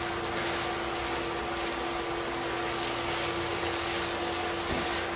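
Kimchi fried rice sizzling steadily in a frying pan as it is stirred and turned with a wooden spatula, over a constant low hum.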